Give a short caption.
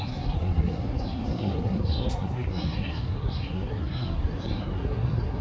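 Small birds chirping now and then over a steady low rumble.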